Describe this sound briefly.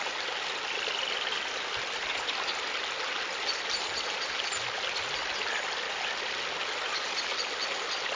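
Steady running water.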